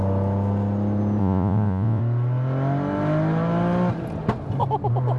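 Big-turbo, fully forged 530 bhp GR Yaris three-cylinder engine pulling hard through a gear, heard from inside the cabin, its note climbing slowly. About three and a half seconds in comes an upshift, marked by a sharp pop, and the revs drop before it pulls again.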